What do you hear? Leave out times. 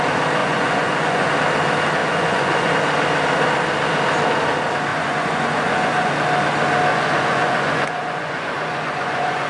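Ram 5500's 6.7-litre Cummins turbo-diesel running steadily at idle while it powers the Versalift LT56 aerial lift's hydraulics as the boom is lowered to its rest, with steady whining tones over the engine.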